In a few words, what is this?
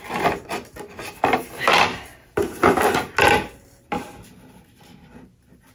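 mirror frame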